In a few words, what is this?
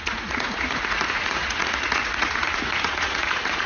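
applause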